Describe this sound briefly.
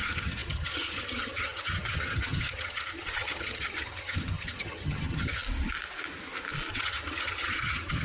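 Two cats chewing dry kibble close up: irregular crunching clicks as they eat.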